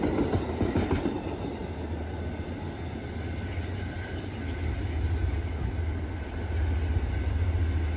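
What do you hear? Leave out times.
Amtrak passenger train sounding its multi-chime horn in several blasts at a grade crossing.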